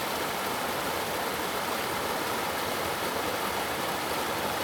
sound of the river
Zoom H2n MS+XY +Spatial audio
Puli Township, 水上巷